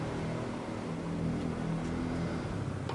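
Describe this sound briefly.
Tennis balls struck by rackets.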